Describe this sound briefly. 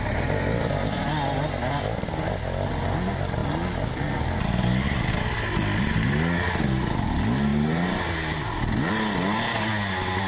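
Two-stroke enduro dirt bike engines revving in repeated throttle bursts on a rocky climb, the pitch swinging up and down again and again.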